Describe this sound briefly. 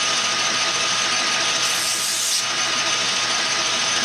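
Metal lathe running steadily, a constant whine over the motor hum.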